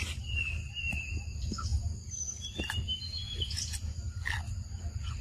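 A long-tailed macaque eating close by, with scattered clicks and crunches of chewing. Short high chirps come in now and then over a steady low rumble.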